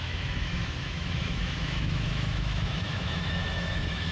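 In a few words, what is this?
engine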